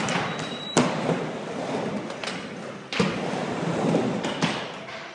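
Skateboard wheels rolling on a wooden mini ramp, a steady rumble that rises and falls as the skater pumps from wall to wall. Three louder sharp clacks of the board come about two seconds apart.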